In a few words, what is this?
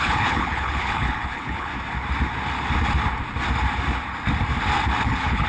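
bicycle ride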